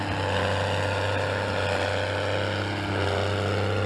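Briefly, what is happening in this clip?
Straight-piped New Holland tractor diesels, a T7040 and an 8970, running steadily under load while pulling square balers.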